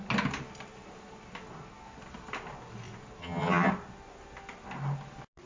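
Hand-cranked stainless steel pasta roller being turned as a sheet of baklava dough is rolled through it: a few scattered mechanical knocks and rattles, the loudest a sharp knock about three and a half seconds in.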